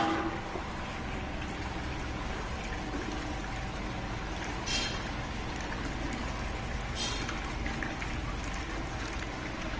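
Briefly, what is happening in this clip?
Electric stirrer of a 200-litre mild steel mixing tank running steadily, its motor humming over a low rumble while the liquid swirls in a deep vortex.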